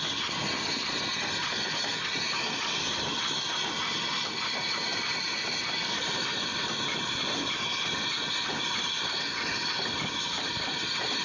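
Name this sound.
steam locomotive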